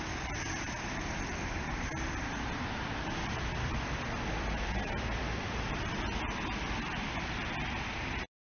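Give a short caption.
Volvo B7RLE city bus driving off from a stop, its engine running amid steady road-traffic noise with a strong low rumble.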